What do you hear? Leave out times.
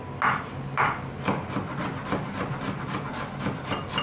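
Chef's knife chopping garlic cloves on a wooden cutting board.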